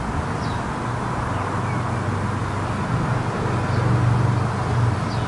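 Outdoor garden ambience: a steady low hum of a distant motor, a little louder in the second half, with a few faint short bird chirps.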